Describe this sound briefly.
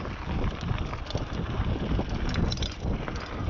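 Mountain bike riding fast down a dirt trail: tyres rolling and crunching over dirt and small stones, the bike rattling and clicking over bumps, with wind rumbling on the microphone.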